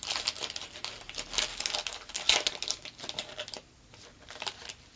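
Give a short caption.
Foil wrapper of a Pokémon booster pack being torn open and crinkled by hand.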